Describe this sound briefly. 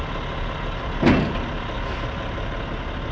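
Heavy semi-truck diesel engines running: a deep, steady engine drone grows louder.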